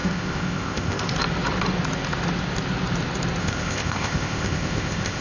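Laptop keyboard being typed on: scattered, irregular key clicks, faint over a steady low room hum.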